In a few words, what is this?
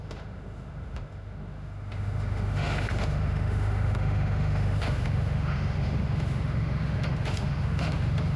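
vehicle engine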